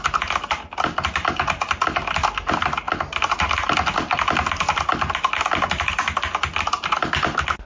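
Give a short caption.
Continuous typing on a Ducky ProjectD Tinker 65% mechanical keyboard with Cherry MX Brown switches.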